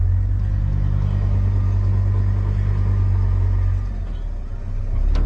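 A vehicle engine running with a steady low drone. It eases off briefly about four seconds in, then picks up again. A few sharp clicks come near the end.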